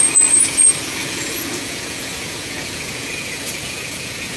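Steady outdoor background hum of distant traffic, with a few short high chirps about half a second in.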